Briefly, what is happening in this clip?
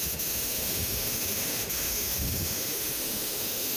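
Gravity-feed spray gun hissing steadily as it sprays a primer coat onto the trunk lid, with a few momentary dips.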